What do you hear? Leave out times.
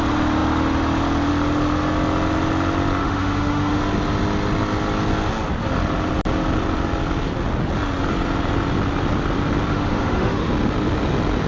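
A sport motorcycle's engine pulls at speed under heavy wind noise on the microphone.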